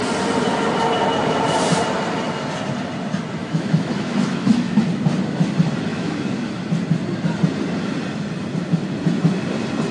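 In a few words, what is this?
freight train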